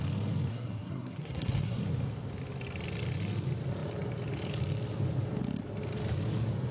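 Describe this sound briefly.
Engines of hot rods and classic cars rumbling as they cruise slowly past.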